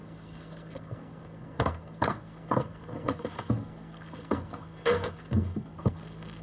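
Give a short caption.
Plastic fuel pump module and its hoses knocking and clicking against the fuel tank opening as gloved hands lower it in and work inside the tank.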